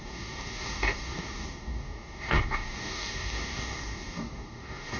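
Two knocks, a faint one about half a second in and a much louder, sharp one about two seconds in, over faint background rustle.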